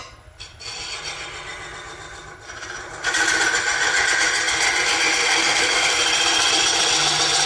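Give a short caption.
Carbide tool hollowing end grain in a Nargusta blank spinning on a Laguna wood lathe. The scraping starts light.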